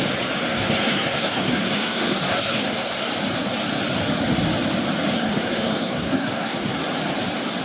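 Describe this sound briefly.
Wind gusting across the microphone, with the wash of the sea behind it.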